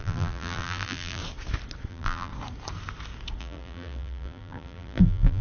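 Close-miked eating sounds of dry cotton candy: soft crunching and chewing with small clicks, a brief hissy rustle about a second in, and a few low thumps about five seconds in.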